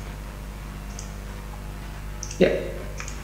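A few faint, widely spaced mouse clicks over near-silent room tone.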